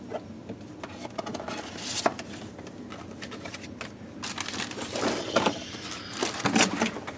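Paper and packaging being handled, rustling and crinkling in short irregular bursts with scattered clicks and taps, busier in the second half.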